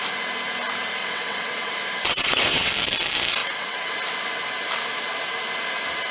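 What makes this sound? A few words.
MIG welder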